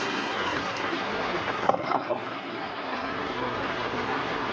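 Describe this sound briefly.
Steady rushing noise of a pot of rice and water heating on a gas stove.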